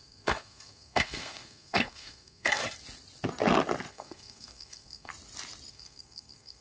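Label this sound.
hoe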